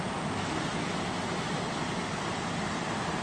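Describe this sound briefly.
Selkefall, a small waterfall cascading over stepped rock ledges into a pool: a steady rush of falling water.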